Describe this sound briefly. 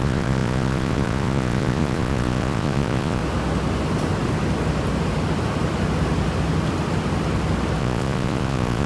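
Steady rain hiss with a faint low hum underneath.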